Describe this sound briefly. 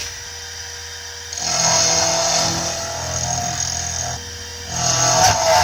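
Milling machine end mill cutting into the metal spike of a warhammer head. The cutting noise, with a high ringing tone, comes and goes in passes.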